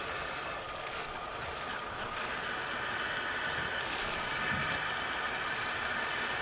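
Steady hiss of steam from the 1895 narrow-gauge tank locomotive Urskog standing at the platform, growing a little stronger about two and a half seconds in.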